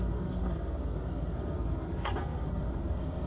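Steady low room hum, with a faint click near the start and a sharper short click midway.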